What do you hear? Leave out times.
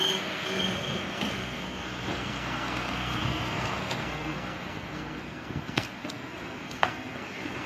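Packing tape being picked at and peeled off a cardboard shipping box: continuous crackling and scraping of plastic tape and cardboard.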